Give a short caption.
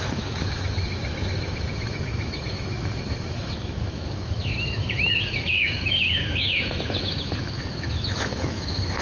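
Songbirds singing in repeated bursts of quick, hooked chirps, with a thin steady high tone behind them and a few faint taps.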